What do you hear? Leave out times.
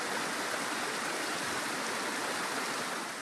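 Small creek splashing and cascading over rocks and cobbles.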